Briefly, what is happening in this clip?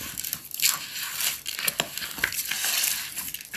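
A bare hand kneading and squeezing sticky date paste mixed with toasted sesame seeds in a plastic bowl: a run of irregular rubbing, squishing strokes as the mixture is worked together.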